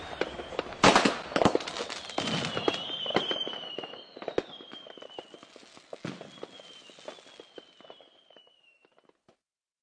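Fireworks going off: a loud bang about half a second in, then many crackles and pops, with a thin high whistle sliding slowly downward. It fades away toward the end.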